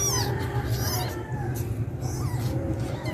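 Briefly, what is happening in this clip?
Newborn kitten mewing.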